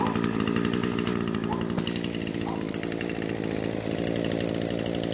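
Small petrol lawn-equipment engine running steadily at a constant speed.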